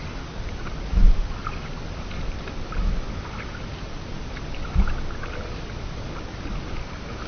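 Small waves lapping and slapping against the hull of a Pungo 140 kayak on choppy water, with light splashes and a few dull thumps about two seconds apart.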